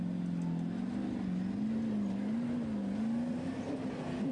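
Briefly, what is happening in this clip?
Jeep Grand Cherokee's engine working hard up a steep muddy slope, its revs sagging.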